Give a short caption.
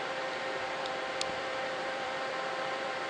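Steady machine hum with a constant pitched tone, like fan-cooled equipment running.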